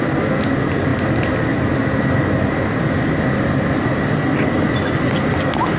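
Cake batter being stirred by hand with a whisk in a bowl: steady stirring noise with scattered small clicks, and a few sharper clinks of the whisk against the bowl near the end.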